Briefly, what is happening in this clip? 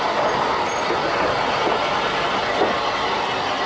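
Train running along the line: a steady rolling noise from the wheels and carriage.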